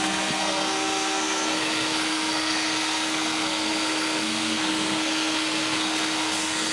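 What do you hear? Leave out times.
A vacuum cleaner runs steadily through a hand-held hose nozzle held beside the bit, together with the steady whine of a CNC router spindle at about 9900 rpm milling a white sheet. The spindle tones come and go as the cut moves along.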